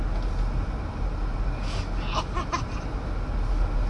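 Steady road and engine noise inside a moving car's cabin, a low rumble.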